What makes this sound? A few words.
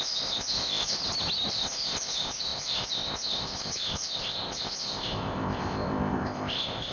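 birds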